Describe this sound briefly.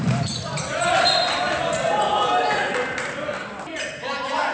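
A basketball bouncing on a hardwood gym floor while the crowd chats in a large gym, during a free-throw stoppage.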